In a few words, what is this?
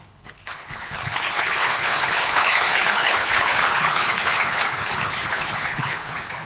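applause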